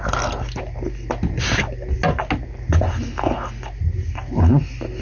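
Close-miked chewing of a mouthful of buffalo chicken stromboli, with wet mouth clicks and smacks scattered irregularly throughout and one sharp click about halfway through.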